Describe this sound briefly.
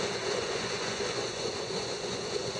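Loud, steady rush of a waterfall pouring down a rock canyon.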